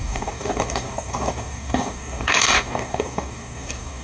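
Small metallic clicks from a brass Schlage Primus mortise cylinder being handled as its cap comes off. About two and a half seconds in, a brief, sharp metallic clatter with a short ring as metal lock parts land on a ceramic tile surface.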